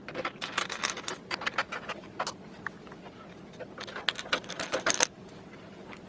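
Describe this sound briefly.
Hands handling a steel PC tower case: scattered sharp clicks and light metallic rattles from the expansion-slot brackets and side panel, in several short clusters.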